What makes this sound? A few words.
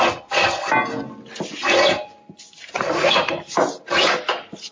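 hose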